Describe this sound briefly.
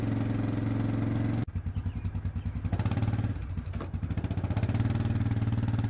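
Old Yamaha Grizzly ATV engine starting from cold.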